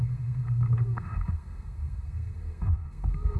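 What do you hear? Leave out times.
Wind buffeting the action camera's microphone during a parasail flight, a steady rough rumble.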